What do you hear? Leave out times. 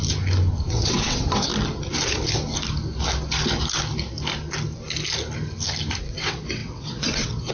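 A person chewing McDonald's French fries dipped in chilli sauce close to the microphone: a steady run of small crunches and wet mouth clicks.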